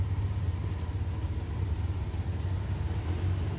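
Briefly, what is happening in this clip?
Motor vehicle engine running steadily, a constant low drone with no change in pitch.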